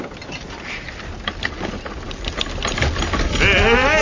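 Wooden cart with wooden-spoked wheels rattling and clattering as it is pushed over rough grass, growing louder with a rising rumble. Near the end a person's whooping, laughing shout rises over it.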